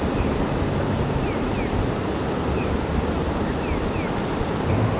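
A high, fast-pulsing insect trill over a steady low background rumble; the trill stops abruptly near the end, and a few faint short falling chirps come through.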